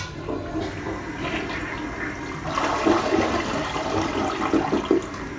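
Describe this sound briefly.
ProFlo toilet flushing.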